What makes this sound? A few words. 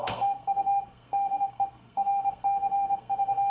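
radio transceiver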